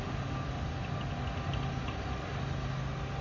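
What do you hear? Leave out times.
Diesel tractor engine running steadily, a low even drone with no sharp changes.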